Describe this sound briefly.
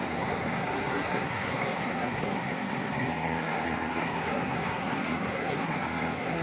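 Cessna 172's piston engine and propeller running steadily at full power during the takeoff and climb, heard from inside the cockpit.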